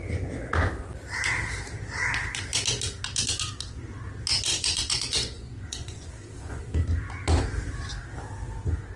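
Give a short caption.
Small plastic toy kitchen pieces clicking and clattering as they are handled and set down on a table, in scattered clicks and short rattles.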